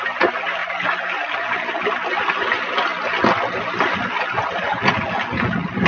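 Footsteps on a rocky trail, a handful of sharp steps or taps, over the steady trickle of a small runoff stream from a mountain lake.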